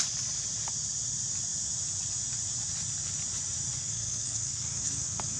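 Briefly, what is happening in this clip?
Forest ambience: a steady high-pitched insect drone, with a few short dry-leaf crackles as a baby macaque moves through fallen leaves.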